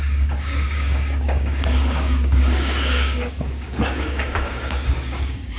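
Handheld phone microphone handling noise: a steady low rumble with a few sharp clicks, and a soft hiss about two and a half seconds in.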